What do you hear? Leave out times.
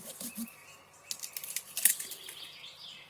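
Branches being cut with a small hand saw, a fast rasping stroke, broken by sharp snaps and knocks of wood, with birds chirping in short phrases between.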